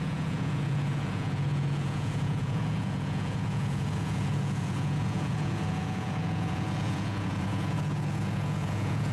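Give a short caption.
Class 55 Deltic diesel locomotive's Napier Deltic engines, two-stroke opposed-piston diesels, running loud and steady with a deep throb as the locomotive draws its train past at close range.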